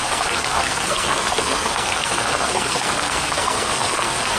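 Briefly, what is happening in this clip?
Shallow stream flowing over small rocks, a steady, unbroken rush and splash of running water.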